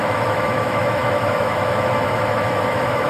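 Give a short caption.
Metal-turning lathe running steadily, spinning a cast iron casting held on a ring mandrel, with an even whine over a hum.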